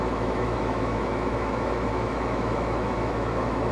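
Steady background hum with an even hiss, unchanging throughout: the drone of running machinery such as a fan or air-conditioning unit.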